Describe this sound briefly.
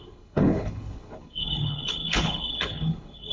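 Plastic laptop case being pried apart with a metal pry tool: sharp clicks and snaps as the housing clips let go.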